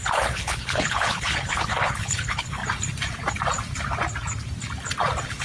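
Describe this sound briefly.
Footsteps sloshing and splashing through shallow flood water, fading as the walker moves off.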